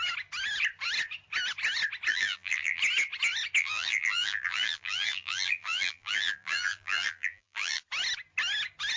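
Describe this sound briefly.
Yellow-vented bulbuls (trucuk) chattering noisily in a dense run of quick, bubbly calls.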